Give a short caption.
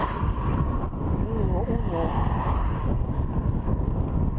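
Wind buffeting the microphone of a chest-mounted action camera on a moving bicycle, a loud, steady rumble.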